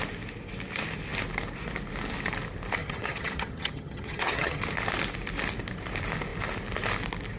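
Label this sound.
handling noise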